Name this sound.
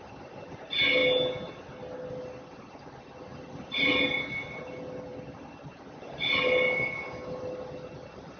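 church bell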